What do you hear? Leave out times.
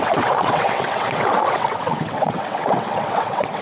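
Running water, a steady rushing with many small irregular splashes, like a creek flowing.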